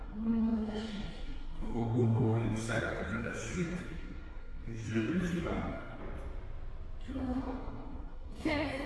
R. da Cadeia, Elvas, Portugal - Sound piece
Vasco Araujo sound piece @ Museu de Arte Contemporanea de Elvas. Recorded with a pair of primo 172 omni mics in AB stereo configuration into a SD mixpre6.